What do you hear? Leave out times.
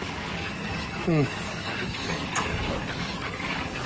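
Hot water from a boiler purge hose running into a utility sink.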